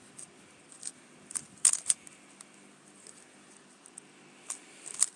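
Valk 3 Power M magnetic 3x3 speedcube being turned by hand during a solve: quick clicks of the layers snapping into place, in small clusters. There is a burst of fast turns about one and a half seconds in and a faster run of clicks near the end.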